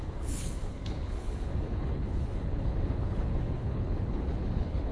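Steady low rumble of a motorcycle ride: wind on the rider's microphone mixed with engine and road noise, with a short hiss about half a second in.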